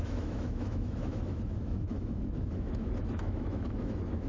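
Safari game-drive vehicle driving along a dirt track: a steady engine and road rumble, with wind buffeting the microphone.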